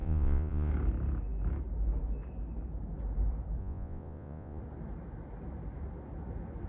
Storm Eunice from Open Window with Rattling Fluttering Roof Foil
Processed with compressor, limiter and EQ in Ableton Live 11.1, to make the sound fuller and more realistic.
In February 2022, storm Eunice blew across Europe, incl. here in the southern Limburg province of the Netherlands. Recorded from a room in a house, near a partly opened (tilted) window. A defining sound is the rattling, fluttering noise of a loosened foil underneath roof tiles.
wind, cyclone, gusts, storm-eunice, climate, open-window